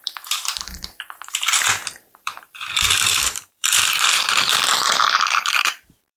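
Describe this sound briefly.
Kitten's claws scratching and scrabbling at a floor mat, in quick rustling bursts with a few light paw thumps.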